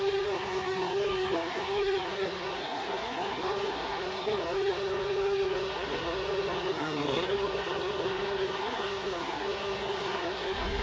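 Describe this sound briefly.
Hydraulic pump of an RC model Liebherr 956 crawler excavator running with a steady, high whine while the arm lifts and the upper body swings.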